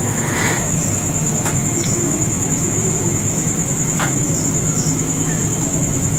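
Crickets trilling without a break, a steady high-pitched drone, with a low hum beneath and two faint clicks.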